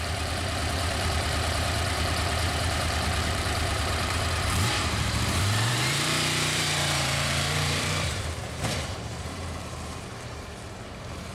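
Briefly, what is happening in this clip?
Honda VFR750F's gear-driven-cam V4 engine idling steadily.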